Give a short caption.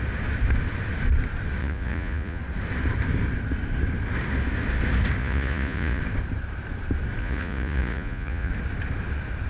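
Wind rushing over a camera microphone carried on a moving road bicycle, with a low gusty rumble of wind buffeting and road noise and a steady hiss higher up.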